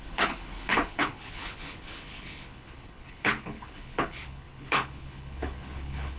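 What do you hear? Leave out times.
Long thin wooden rolling pin (oklava) rolling starch-dusted baklava dough sheets on a wooden board: the starch squeaks and crunches under the pin in a scattering of short sharp clicks and taps, about ten in all.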